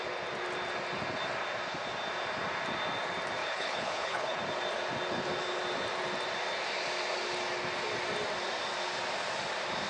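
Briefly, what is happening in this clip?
Turbofan engines of taxiing jet airliners running at low power: a steady rush of engine noise with a faint constant high whine.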